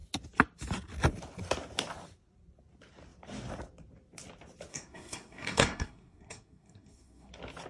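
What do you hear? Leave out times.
Paper stickers being shuffled and flicked through by hand: scattered rustles, paper flicks and soft thumps with short pauses between them.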